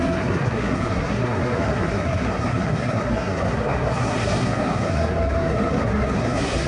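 Vehicle motion platform playing back a recorded driving move: a steady rumble with a faint hum running through it.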